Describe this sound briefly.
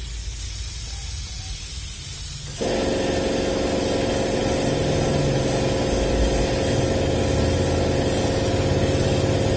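Air spray gun hissing as it sprays orange-peel texture paint, over the steady hum of an air compressor.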